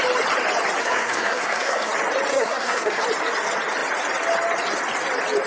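A large congregation praising and praying aloud all at once, a steady wash of many overlapping voices with no single voice standing out.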